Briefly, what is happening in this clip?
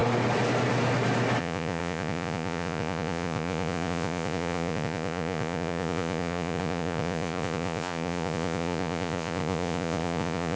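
Mini rice mill machinery running steadily.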